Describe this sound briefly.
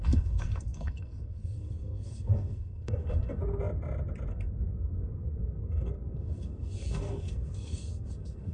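Tires rolling through about six inches of snow on a Ford F-150 Lightning electric pickup, heard from inside the cab as a steady low rumble with no engine note. Scattered knocks and short hissy crunches come through now and then.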